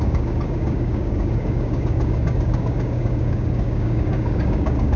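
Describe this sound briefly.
Class 37 diesel locomotive's English Electric V12 engine idling steadily.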